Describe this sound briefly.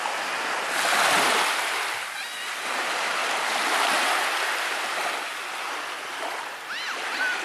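Small waves washing in on a beach.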